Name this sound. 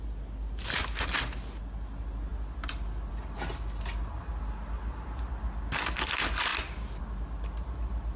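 paper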